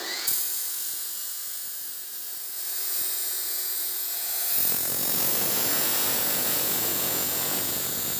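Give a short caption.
Bosch abrasive chop saw cutting steel rebar.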